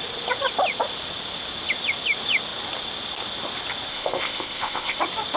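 Backyard hens clucking softly in short, scattered calls, with a quick run of about four falling notes around one and a half seconds in. A steady high insect drone runs beneath.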